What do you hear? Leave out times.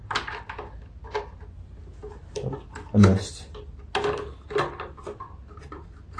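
Irregular clicks, taps and light knocks of plastic and metal parts being handled and fitted onto a snowblower's small engine during reassembly.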